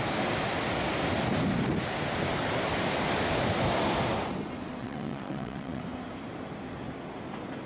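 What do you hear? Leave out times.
Ocean surf breaking on a beach, with wind on the microphone.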